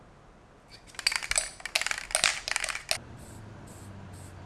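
Aerosol clearcoat spray can being shaken, its mixing ball rattling in a quick run of clicks for about two seconds. Then short hissing spray bursts, about two a second, as the clear coat goes on.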